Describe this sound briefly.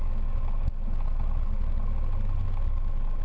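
Scooter riding at road speed: a steady low rumble of wind on the microphone mixed with the scooter's engine.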